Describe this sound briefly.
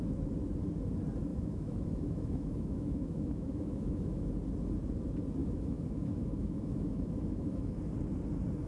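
Boeing 737-300's CFM56 turbofan engines at climb power, heard inside the cabin over the wing: a steady deep rumble with a faint steady whine above it.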